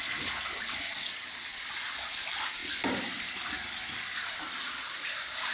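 Handheld shower spraying water onto a dog's wet coat: a steady hiss of running water, with one brief knock about three seconds in.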